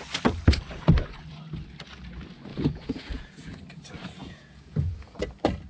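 Irregular knocks and thumps on a bass boat's carpeted deck, about half a dozen, as a fish is landed and brought aboard, over a low steady background.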